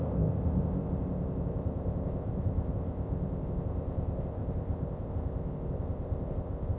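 Steady low rumble of a heavy truck engine running.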